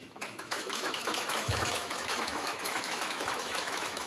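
Crowd applause starts about half a second in and goes on steadily, with a low thump a little under two seconds in.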